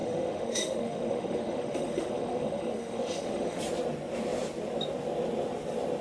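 Steel box wrench clinking on a steel tool block as it is set down and handled: one ringing clink about half a second in, then several lighter ticks. A steady rumble of road traffic runs underneath.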